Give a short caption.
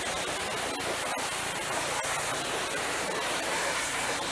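Water spraying steadily onto a car during a wash.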